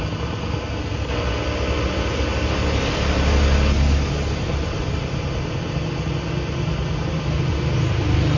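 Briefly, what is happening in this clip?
Steady low rumble, like engines running, that swells and fades in level a few times.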